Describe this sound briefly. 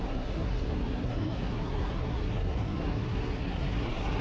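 A car driving: steady road and tyre noise with a low rumble, unchanged in level throughout.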